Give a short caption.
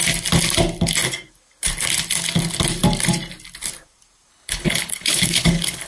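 Popped popcorn crunching and crackling as it is crushed.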